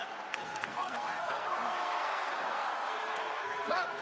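Arena crowd noise: a steady din of many voices with scattered shouts from the crowd.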